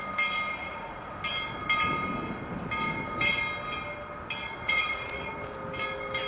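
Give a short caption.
A two-foot-gauge Baldwin steam train, Edaville #7 with its passenger coaches, rolling by with a steady rumble.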